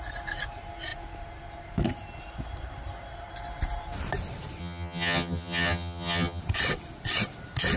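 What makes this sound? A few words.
scraping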